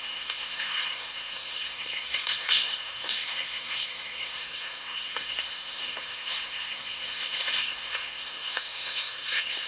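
Night insect chorus of crickets, a steady shrill ringing of several pitches. A few sharp clicks break in, two close together about two seconds in (the loudest) and another near the end.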